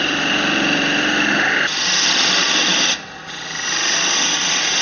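A skew chisel shearing a spinning maple spindle on a wood lathe makes a steady hissing cut. The cut gets louder and brighter about two seconds in, stops briefly a little after three seconds, then resumes.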